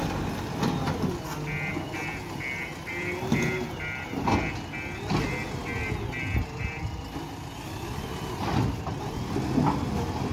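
JCB 3DX backhoe loader's diesel engine running under load as it pushes dry soil with its front bucket. From about a second in to about seven seconds in, its reversing alarm beeps steadily, about two beeps a second, as the machine backs up.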